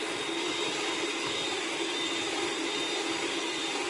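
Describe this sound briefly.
Electric hand mixer fitted with dough hooks running steadily while kneading a stiff flour-and-pork-lard dough in a stainless-steel bowl, a steady motor whine.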